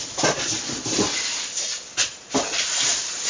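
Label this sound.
handling noise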